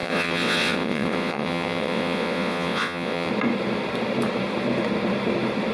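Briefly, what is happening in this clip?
Scattered, irregular knocks and clinks of kitchen utensils and cookware against pots and dishes, over a steady hum.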